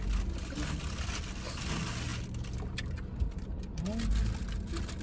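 Steady low rumble and hiss of a car's interior, with low voices and brief murmurs over it.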